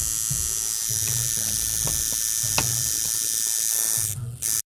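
Coil tattoo machine tuned as a liner, buzzing steadily at 6 volts. It drops out briefly near the end, buzzes again for a moment, then cuts off.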